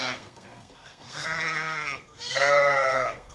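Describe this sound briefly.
A flock of sheep bleating, one call after another, about eight wavering bleats, with a sheep bell clinking.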